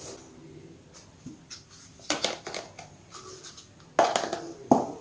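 Small plastic cups being handled and set down into a clear plastic box: a few scattered light clicks, then short bursts of plastic knocking and rustling, the loudest near the end.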